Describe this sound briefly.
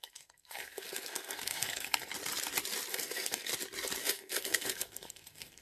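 Green foam-bead slime being stretched, squeezed and pulled apart by hand, giving scattered sticky crackles and pops.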